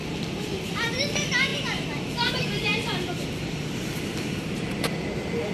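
Children's voices calling out twice, high and brief, over a steady low background rumble.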